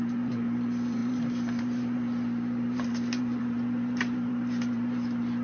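Old microwave oven running: a steady electrical hum, with a few faint light ticks over it.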